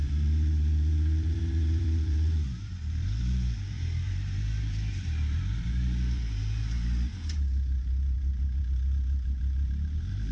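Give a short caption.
Off-road 4x4's engine revving up and down over and over.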